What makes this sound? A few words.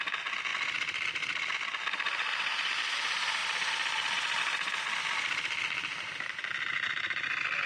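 hiss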